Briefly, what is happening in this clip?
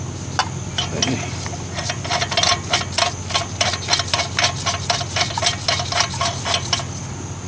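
A lug nut being spun by hand on an alloy wheel's stud.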